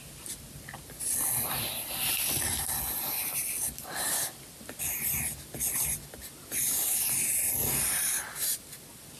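Pencil scratching faintly on paper in a run of short, uneven strokes as circles are drawn, a little louder near the end.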